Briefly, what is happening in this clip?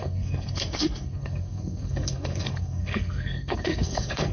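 Outdoor ambience with a steady high-pitched insect drone, scattered light knocks and rustles, and a few faint bird chirps.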